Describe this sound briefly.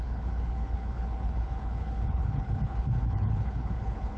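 Aurizon ACD-class diesel-electric freight locomotive approaching at low speed: a steady low engine rumble with a thin, level whine above it, growing gradually louder.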